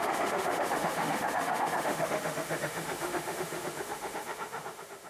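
A steam train going away along the line, its fast, even rhythmic beat steadily fading until it dies out near the end.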